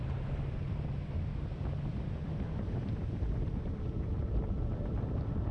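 Wind buffeting the microphone: a steady, low, noisy rush.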